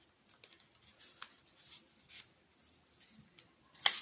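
Pen writing on paper in short, faint scratching strokes. About four seconds in, a louder rustle of paper as the sheet is handled.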